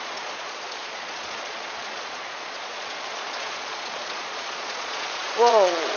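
Heavy driving rain pouring down steadily in a storm. About five and a half seconds in, a man gives one short exclamation that falls in pitch.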